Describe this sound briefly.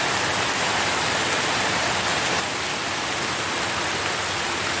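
Steady rain falling as an even, continuous hiss with no distinct drops standing out.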